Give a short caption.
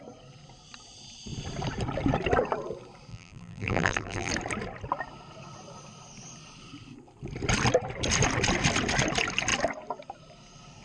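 Underwater scuba breathing through a regulator.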